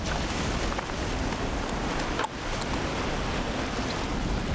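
Wind buffeting the microphone over surf: a steady rushing noise that dips briefly about halfway through.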